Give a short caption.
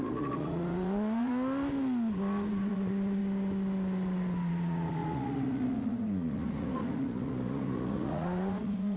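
Polaris Slingshot engine under hard driving, its pitch climbing under acceleration and dropping off again several times.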